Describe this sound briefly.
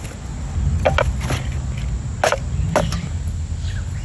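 Camp cookware being set out on a wooden board: about six sharp knocks and clicks of a metal pot, a steel tin and a knife put down on the wood.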